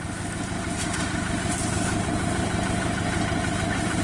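Engine of a small tracked rice-hauling tractor idling steadily, with an even low pulse from its firing, dipping briefly just after the start.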